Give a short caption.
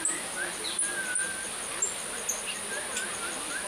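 Wetland ambience: a steady, high-pitched insect drone.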